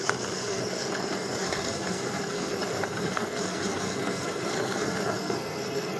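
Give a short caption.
Electric unicycles riding on a dirt trail: a steady rush of tyre and travel noise mixed with the hub motor's whine.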